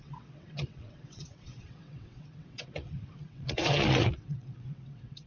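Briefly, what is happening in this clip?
Car driving on a wet, waterlogged road, heard from inside the cabin: a steady low engine and road hum with scattered light clicks and rattles.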